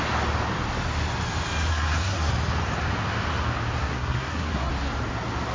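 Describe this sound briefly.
Road traffic: a steady low engine rumble.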